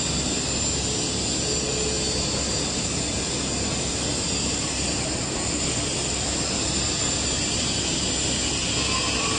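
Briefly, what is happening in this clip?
Four-roll CNC plate rolling machine running with a steady hiss.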